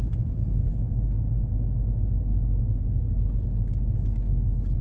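Steady low rumble of a car's engine and tyres, heard from inside the cabin as the car creeps slowly across a parking lot.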